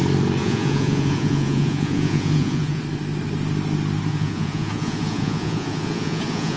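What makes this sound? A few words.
engine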